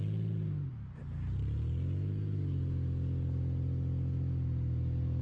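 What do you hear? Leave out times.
Toyota Tacoma pickup's engine revving hard as it drifts in circles on snow, the pitch rising and falling again and again as the throttle is worked.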